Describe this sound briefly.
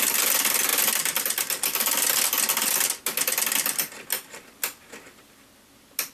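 COPAL quartz large flip clock with its time cards flapping over rapidly as the time is advanced by hand: a continuous fast clatter of flipping cards.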